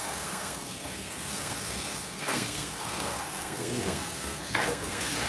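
Handheld shower sprayer running, water spraying steadily onto a small dog's wet coat and splashing into a bathtub, with two brief louder splashes about two and a half and five seconds in.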